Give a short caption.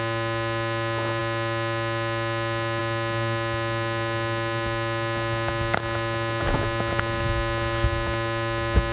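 Steady electrical hum with a dense stack of even overtones, unchanging throughout, with a few faint knocks.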